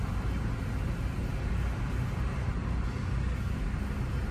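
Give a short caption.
Steady low rumble of a car driving along a road, engine and tyre noise heard from inside the cabin as it passes through a tunnel.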